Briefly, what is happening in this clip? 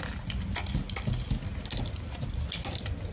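Craft knife carving a bar of soap: quick, irregular crisp crackling and scraping cuts as flakes and curls come off.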